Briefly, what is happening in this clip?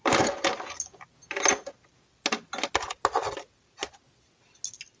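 Scraping and clicking of rice being scooped out of a food container.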